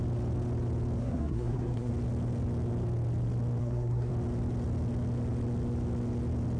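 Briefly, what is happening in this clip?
A small plane's engine and propeller droning steadily inside the cockpit, a loud constant low hum with higher tones fading in and out above it, during the approach to land.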